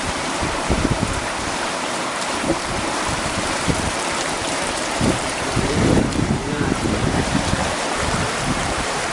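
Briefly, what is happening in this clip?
A river rushing steadily.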